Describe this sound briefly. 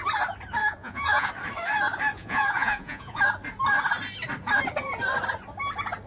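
A flock of domestic chickens clucking without pause, with roosters crowing among the many overlapping calls.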